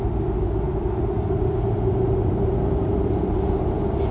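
Car driving, heard from inside the cabin: a steady low engine and tyre rumble with an even hum.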